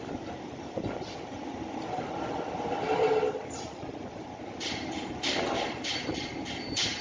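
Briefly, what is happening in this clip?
Mechanical sheet-metal guillotine shear running with a steady rumble.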